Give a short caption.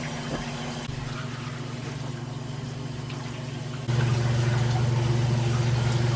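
Water running from a bathtub faucet as hair is washed under the spout.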